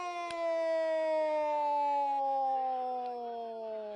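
A male football commentator's long held goal cry: one unbroken, loud shouted note that sinks slowly in pitch and drops off near the end.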